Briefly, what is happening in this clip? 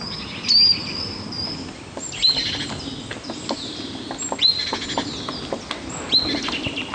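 Woodland birds calling.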